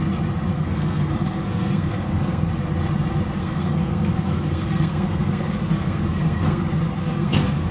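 A steady low mechanical hum, with one short knock about seven seconds in.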